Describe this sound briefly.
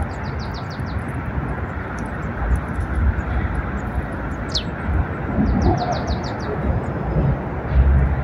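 Steady hiss of distant road traffic.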